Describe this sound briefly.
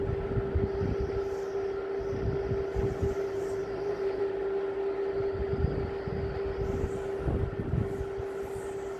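Typhoon wind gusting, with irregular low rumbling surges as gusts hit the microphone, over a steady unchanging hum.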